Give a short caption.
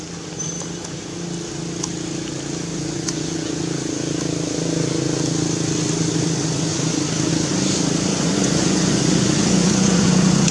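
A motor vehicle passing.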